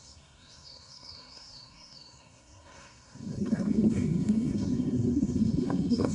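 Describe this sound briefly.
Small birds singing outdoors: repeated short chirping notes and a sustained trill.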